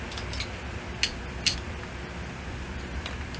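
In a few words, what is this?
metal parts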